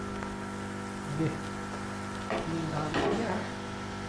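Daal mash being stirred and tossed with a spatula in a frying pan, sizzling as it fries, with louder stirring about three seconds in. A steady hum runs underneath.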